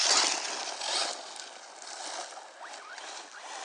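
Arrma Typhon 6S RC buggy, running on a 4S battery, tearing through wet grass: a loud rushing hiss of tyres and grass at the start and again about a second in, then fainter, with a few short rising whines from the motor.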